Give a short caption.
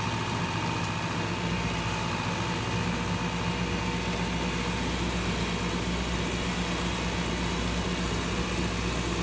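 John Deere tractor engine running steadily under load while chopping cornstalks, with a steady whine above the engine's drone.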